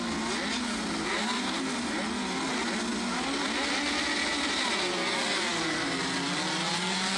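Engines of a pack of dirt-track midget race cars running together, several pitches overlapping and rising and falling as the drivers work the throttles while rolling in formation before the start.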